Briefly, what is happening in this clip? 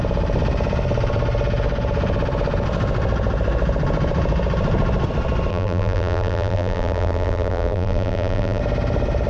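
A boat's engine running steadily, with a fast even firing beat.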